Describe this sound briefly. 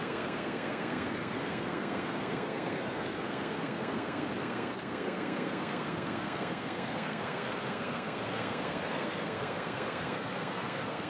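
Whitewater rapids of a rocky creek, rushing loudly and steadily.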